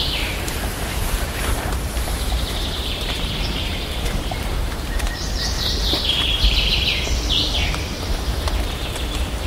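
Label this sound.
bird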